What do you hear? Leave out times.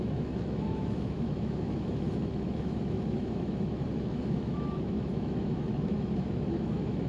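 2021 New Flyer Xcelsior XDE40 diesel-electric hybrid transit bus driving, heard from on board as a steady engine and road rumble.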